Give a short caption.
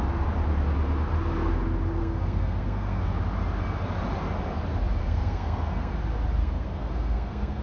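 Street traffic: cars driving past with a steady low rumble of road noise.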